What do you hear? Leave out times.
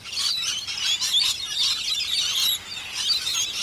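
Birds chirping and twittering: many short, high, overlapping calls that carry on without a break.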